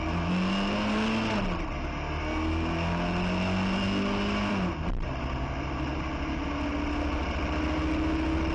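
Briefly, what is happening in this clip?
Original Austin 7 four-cylinder side-valve engine under racing load, heard from inside the car.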